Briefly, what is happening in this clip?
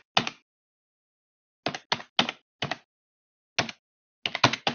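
Computer keyboard keystrokes, about a dozen, in an uneven rhythm: four spaced taps, a pause, four more, one alone.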